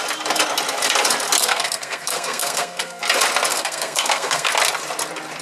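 Rod table hockey game in play: metal rods sliding and twisting, plastic players and puck clacking in an irregular run of sharp knocks and rattles.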